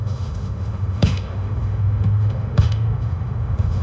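Volleyball being struck by players' hands and forearms during a rally: two sharp slaps about a second and a half apart, and a third right at the end.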